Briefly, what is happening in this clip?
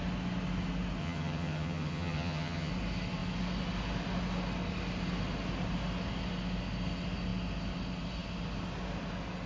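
Industrial ambience of a shipyard building hall.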